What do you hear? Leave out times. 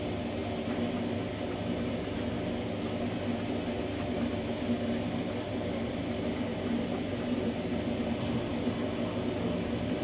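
A few faint clicks.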